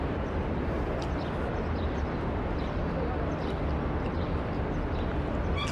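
Steady outdoor background noise: a low rumble with faint chatter of people nearby and a few faint clicks.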